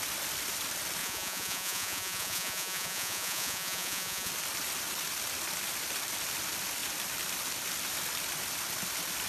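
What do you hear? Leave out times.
Small mountain-spring waterfall: thin streams of water falling over a mossy rock face and splashing onto rocks and a pool below, a steady, even rushing splash.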